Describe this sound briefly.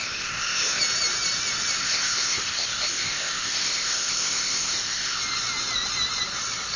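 Dental drill whining, its pitch wavering as it grinds down a high spot on the bite, shown by a blue mark, to even the bite.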